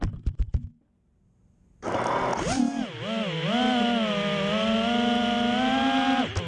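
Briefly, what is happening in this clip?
Racing quadcopter's brushless motors and Ethix S3 propellers whining in flight, the pitch rising and falling with the throttle.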